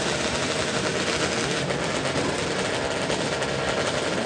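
Several 250cc and 350cc two-stroke racing motorcycles running together with a rapid, staccato exhaust note, loud and steady and very noisy.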